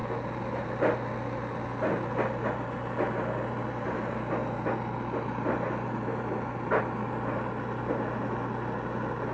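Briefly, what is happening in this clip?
Gas torch flame burning with a steady hiss, with scattered light clicks and taps throughout.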